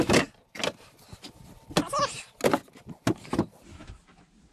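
Handling noise from a fold-out berth being made up: a string of knocks, scrapes and rustles as cushions and boards are moved, with a brief squeak about two seconds in. The noise gets quieter after about four seconds.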